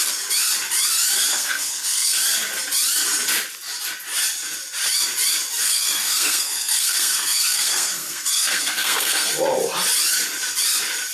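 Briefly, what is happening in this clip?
Kyosho Mini-Z electric RC car driving laps: its small electric motor whines, rising and falling in pitch as the throttle is worked, with frequent clicks and taps throughout.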